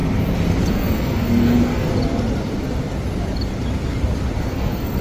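City street traffic: a steady low rumble of vehicles running past, with faint general street bustle.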